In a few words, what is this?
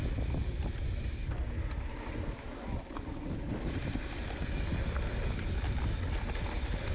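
mountain bike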